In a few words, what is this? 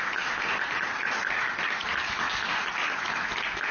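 applause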